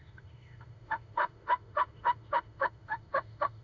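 A series of about ten sharp turkey yelps, roughly four a second, sounded on a hand-operated turkey call to draw in a gobbler.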